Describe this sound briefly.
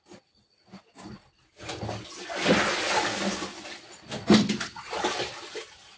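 Water sloshing and splashing as wet clothes are lifted and handled in the wash tub of a twin-tub washing machine.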